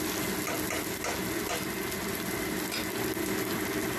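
Sliced onions sizzling steadily as they fry in hot oil in a pressure cooker pot, browning. A spatula stirs them, knocking and scraping against the pot several times.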